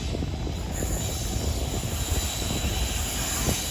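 A GBRf Class 66 diesel locomotive, with an EMD two-stroke V12 engine, approaches at the head of an intermodal container train, making a steady low rumble. A thin, steady high hiss joins about a second in.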